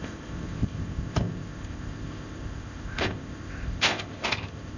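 A few sharp clunks and knocks from a minivan's fold-out side-door ramp as it is lowered and set down on the pavement, the loudest about four seconds in. A steady low rumble of wind on the microphone runs underneath.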